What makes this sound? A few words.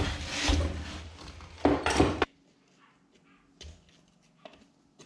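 clatter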